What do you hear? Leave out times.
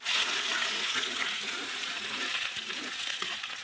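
Chopped onions sizzling in hot oil in a metal kadai while a metal ladle stirs them.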